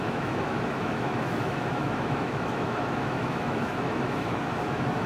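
A steady, even rushing noise, like a room's ventilation or air-conditioning running, with no clicks or other distinct events.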